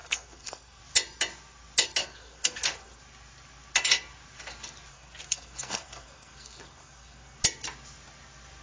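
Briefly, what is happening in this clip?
Hand ratchet clicking as a front-suspension nut is turned.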